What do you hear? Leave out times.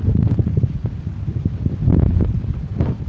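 Handling noise on a phone microphone.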